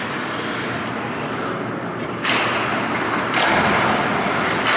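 Ice hockey play in an echoing rink: skates and sticks on the ice, with sudden knocks about two and a half and three and a half seconds in and a loud hit near the end.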